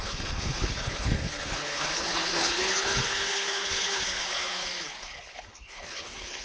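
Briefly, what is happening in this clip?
Wind buffeting the microphone.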